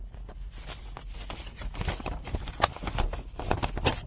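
Paper user manual being unfolded and handled: crisp paper rustling and crackling that builds up, with a few sharper crinkles in the second half.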